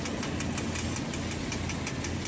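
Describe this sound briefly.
Shopping cart rolling on a hard store floor, its wheels and wire basket rattling in a fast, continuous clatter over a steady low hum.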